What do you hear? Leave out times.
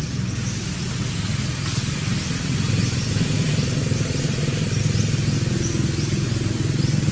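Outdoor ambience.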